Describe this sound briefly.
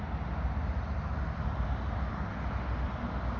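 Steady road-traffic noise: an even hiss over a low rumble that holds level throughout, with no single vehicle standing out.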